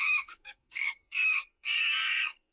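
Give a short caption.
Monkey calling.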